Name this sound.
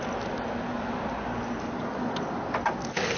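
skateboard wheels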